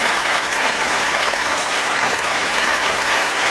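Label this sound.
audience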